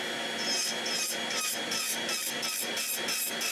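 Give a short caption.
Valentino nail dust extractor fan running steadily on its highest setting.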